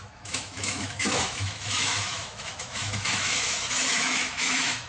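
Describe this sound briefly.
Ice clattering as it is scooped out of a freezer into a plastic cup.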